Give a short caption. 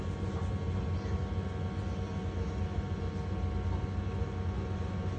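A steady low hum with no distinct events.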